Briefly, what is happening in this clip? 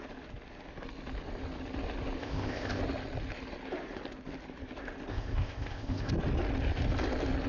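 Wind rushing over a chest-mounted action camera's microphone while a Giant Fathom 2 hardtail mountain bike rolls fast over loose gravel and rock, with tyre rumble and a steady hum from the bike.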